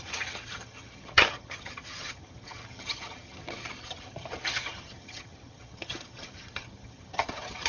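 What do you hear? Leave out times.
Scattered clicks and rustles of plastic stencils being handled and sorted in a box.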